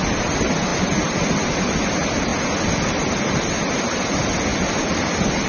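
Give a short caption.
Water of a small mountain river rushing and splashing over boulders and low cascades: a steady rushing noise.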